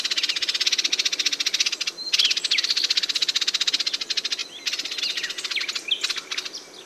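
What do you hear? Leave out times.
Forest birds chirping and calling in a dense, overlapping chorus.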